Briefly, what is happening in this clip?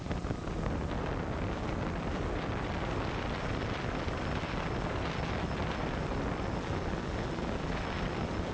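Multirotor drone's propellers running, with wind rushing over the onboard camera's microphone.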